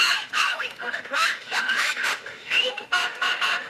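Mattel See 'N Say Safe 'N Sound talking toy playing its recorded voice message after its lever is pulled: a thin, lo-fi voice whose pitch wobbles throughout.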